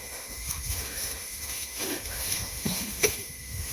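Goats moving through pasture grass, with faint bleats and a few short rustles and knocks in the second half, all at a low level.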